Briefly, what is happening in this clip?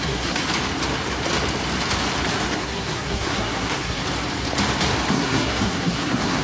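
Kobelco SK200 hydraulic excavator's diesel engine running under load as its bucket digs into a heap of rock and sand.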